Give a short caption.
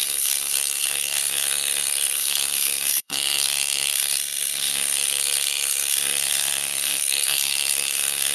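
AC TIG welding arc on aluminum pipe, from an Eastwood TIG 200, buzzing steadily with a high hiss.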